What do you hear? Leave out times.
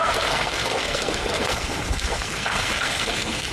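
Water trickling and splashing steadily.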